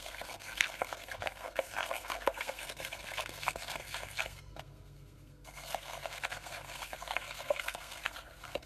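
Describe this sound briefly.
Chopsticks stirring dry seasoned flour in a bowl.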